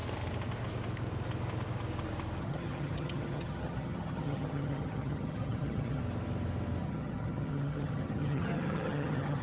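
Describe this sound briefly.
Porsche 911's air-cooled flat-six idling steadily, heard from inside the cabin.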